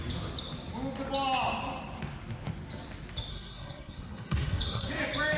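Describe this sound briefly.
A basketball bouncing on a hardwood gym floor during play, with many players and spectators calling out and talking in the hall.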